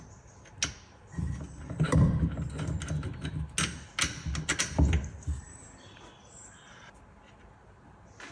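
Maserati Mistral prop shaft being fitted to its rear flange by hand: a run of metal clinks, taps and knocks as the flanges are lined up and the bolts and nuts are started, busiest from about one to five and a half seconds in, then only light handling.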